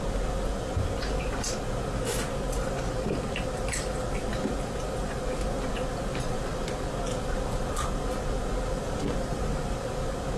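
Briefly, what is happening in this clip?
Close-up eating sounds from a person picking meat off a spicy rabbit head with her fingers and chewing it. Scattered wet clicks and smacks sound over a steady background hiss.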